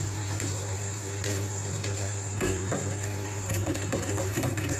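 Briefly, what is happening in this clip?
A wheat-flour poori frying in hot oil in a steel kadai: scattered crackling.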